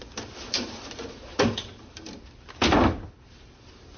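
A few dull thumps about a second apart, the loudest near three seconds in, typical of a wooden interior door being shut.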